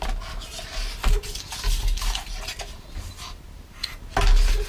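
Handling on a desk: a wooden maul stick is lifted off and a sheet of watercolour paper is slid and turned on a cutting mat, rustling, with a few knocks. The loudest knocks come about four and a half seconds in.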